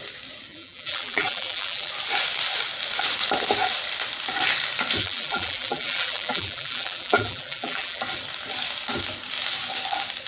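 Ginger paste and whole spices frying in hot mustard oil in a kadai, sizzling steadily, with a spatula scraping and tapping against the pan as it is stirred. The sizzle comes up about half a second in.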